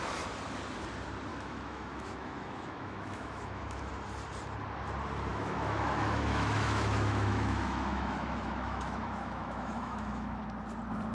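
A car driving past on the road, its engine and tyre noise building to loudest about two-thirds of the way through and then fading away.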